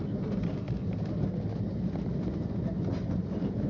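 Great Orme Tramway car running on its rails, a cable-hauled tram: a steady low rumble with scattered clicks from the wheels and running gear.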